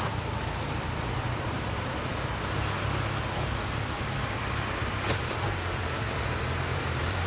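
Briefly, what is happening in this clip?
BMW K1100LT's inline four-cylinder engine running.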